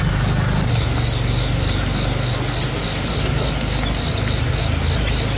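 Pets eating from their bowls, soft chewing early on, over a steady low rumble. An insect chirps in quick even pulses, about three or four a second, through the middle.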